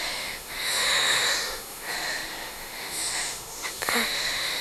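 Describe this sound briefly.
A young woman's heavy breathing.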